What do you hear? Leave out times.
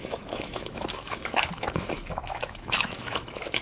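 Close-miked eating sounds: wet chewing and biting of sundae (Korean blood sausage), with crunchy bites of pickled radish.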